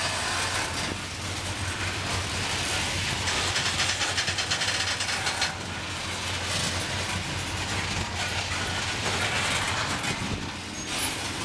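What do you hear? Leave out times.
Loaded coal hopper cars rolling slowly past on the rails: a steady heavy rumble with frequent clacks and knocks from the wheels and couplings.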